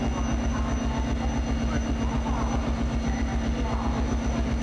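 An EMD F40PH-2 diesel locomotive idling steadily in the background, giving a low, even, rhythmic throb with a steady hum over it. A brief hiss comes right at the end.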